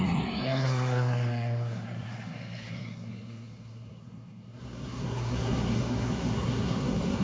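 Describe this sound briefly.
A single-engine propeller plane on its takeoff run.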